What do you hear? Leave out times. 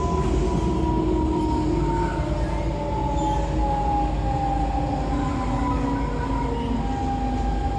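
Siemens C651 metro car heard from inside: the GTO-VVVF inverter and traction motors whine in several tones that slide steadily down in pitch as the train slows, over a steady rumble of wheels on track.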